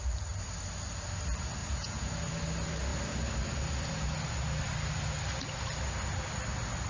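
Steady high-pitched insect drone, crickets or similar, over a continuous low rumble and hiss. A single sharp click comes about five seconds in.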